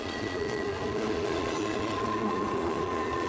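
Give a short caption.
Double-stack intermodal well cars rolling past on a curve: a steady rumble of steel wheels on rail.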